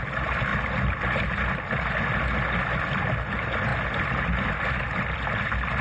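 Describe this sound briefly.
Water splashing and rushing along the hull of a Sunfish sailing dinghy under sail, with wind buffeting the microphone.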